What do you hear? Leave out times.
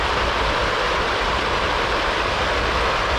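Steady rush of flowing water from a stream or river, even and unbroken, with a low rumble underneath.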